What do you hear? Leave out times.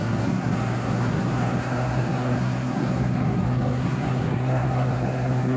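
Diesel tractor engines of a Ghazi and a Massey Ferguson 240 working hard under full load as the two pull against each other on a chain.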